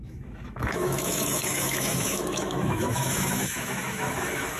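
Shower turned on about half a second in, its water spray rushing steadily, then stopping abruptly near the end.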